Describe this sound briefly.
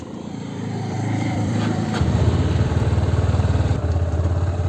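Motorcycle engine running, a low steady drone with a fast pulsing beat.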